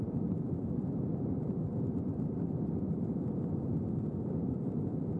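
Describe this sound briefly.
Steady cabin noise in an Airbus A321-212 in flight, heard from a window seat over the wing: its CFM56 turbofan engines and the rushing air, strongest in the low range. It holds even throughout with no changes.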